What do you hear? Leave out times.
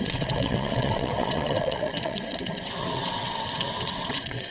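A scuba diver breathing through a regulator, heard underwater.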